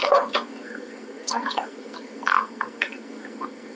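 A silicone spoon stirring thin milky liquid in a stainless steel pot: irregular short splashes and sloshes, several in the first half-second, then a few more spread out.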